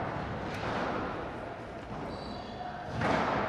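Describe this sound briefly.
Squash rally: the ball cracking off racquets and thudding against the court walls, echoing in a large hall, with a few shoe squeaks on the court floor.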